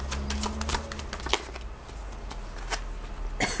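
A deck of tarot cards being shuffled by hand: a run of quick papery clicks and flicks, thinning out after about a second and a half.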